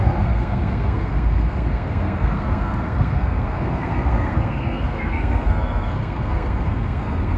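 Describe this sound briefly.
City street ambience.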